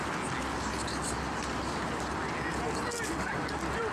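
Indistinct voices of baseball players talking in a group, heard at a distance over steady outdoor background noise and a low hum. A few faint short clicks come about three seconds in.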